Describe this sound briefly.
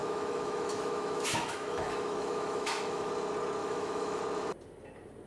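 Pneumatic power hammer striking a red-hot steel slip hook in a bending jig.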